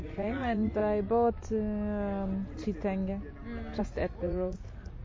Street Market, Choma, Zambia - Talking to Chitenge traders...
...continuing my stroll among the Chitenge traders... chatting...
13 August 2018, 10:45